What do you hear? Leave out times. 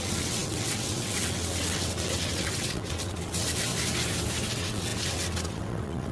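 Wood lathe running with a steady motor hum while a cloth is rubbed against the spinning root-burl vase, a continuous soft rubbing hiss: the finishing stage, with finish being wiped or polished onto the wood.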